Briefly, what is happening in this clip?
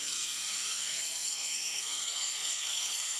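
Gas torch flame hissing steadily at full heat while it melts brazing rod into the broken teeth of a steel lathe backgear. The tone of the hiss sweeps down and back up a few times as the torch shifts.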